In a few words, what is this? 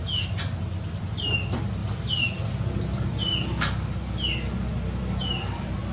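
bird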